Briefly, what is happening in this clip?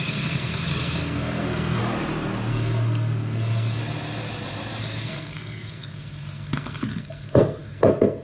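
A corded electric hand drill runs with a 10 mm bit, boring the oil-pump passage into an aluminium motorcycle clutch cover.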